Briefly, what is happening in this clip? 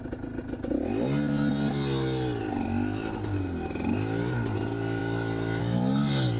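Kamax KMX 250 two-stroke dirt bike engine being ridden on a trail, revving up and falling back again and again as the throttle is worked.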